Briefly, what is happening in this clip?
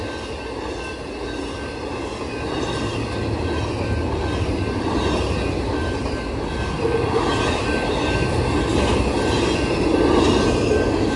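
Double-stack intermodal freight cars rolling past at close range, steel wheels clattering over the rails, with a steady high-pitched tone over the rumble. The sound swells and eases as the cars go by.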